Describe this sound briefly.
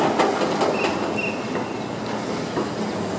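Sumitomo SC500 crawler crane running steadily as it handles a steel plate hung on its chain, with repeated metallic clanks and several short high squeals over the machine's drone.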